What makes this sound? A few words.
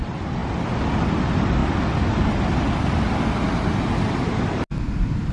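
spillway water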